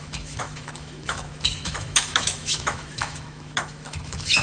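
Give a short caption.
Table tennis rally.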